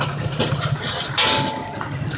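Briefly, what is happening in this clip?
Busy street-food stall: a steady hiss and low hum with frequent sharp metallic clinks and knocks from cooking at the stall's wok.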